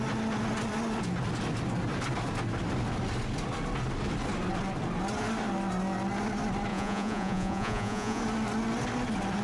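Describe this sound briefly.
Rally car engine heard from inside the cabin, pulled hard up through the revs and dropping back at each gear change or lift, over and over. Loose gravel crackles and rattles under the car on a gravel stage.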